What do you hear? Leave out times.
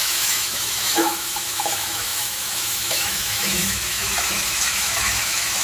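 Wooden spatula stirring boiled potatoes and peas through masala paste in a non-stick kadai, over a steady sizzle of frying. The spatula scrapes and knocks against the pan every so often.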